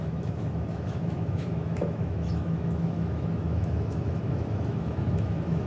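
Steady low hum and rumble of background machinery or traffic, with a few faint clicks of metal parts being handled, one about one and a half seconds in.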